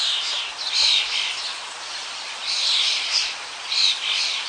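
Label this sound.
bird flock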